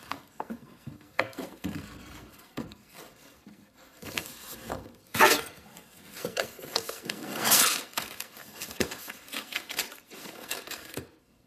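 Cardboard shipping box being opened and unpacked by hand: flaps folded back and contents handled, with irregular rustling, scraping and clicks. A sharp scrape comes about five and a half seconds in and a longer, louder rustle about two seconds later.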